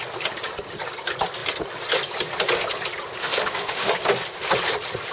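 Choppy water slapping and splashing irregularly against the hull of a Miracle sailing dinghy under way, with wind buffeting the microphone.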